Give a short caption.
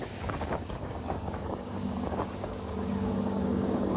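Motor yacht running at speed: the steady drone of its engines over the rush of the churning wake, with wind on the microphone.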